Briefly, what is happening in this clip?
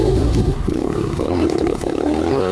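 Pit bike engine revving up and dropping back during wheelie practice.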